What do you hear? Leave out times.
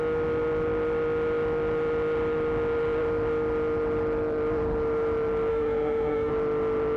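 Yamaha MT-09's inline three-cylinder engine through a Yoshimura R55 slip-on exhaust, heard while riding at a steady cruise.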